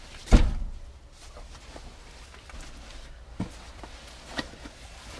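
A three-part mattress being handled and laid onto a wooden slatted bed frame: one loud thump about half a second in, then two softer knocks and fabric rustling as the sections are unfolded.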